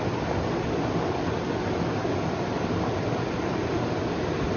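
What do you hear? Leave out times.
Small waterfall splashing into a pool.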